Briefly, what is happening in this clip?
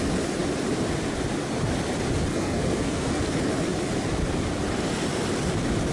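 Rough sea breaking and churning against shore rocks.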